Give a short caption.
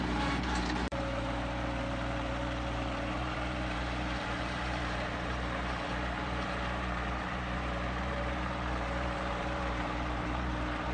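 KIOTI CS2610 compact tractor's diesel engine running steadily while it drives a turbine air-blast sprayer, a continuous engine hum under the rush of the sprayer fan.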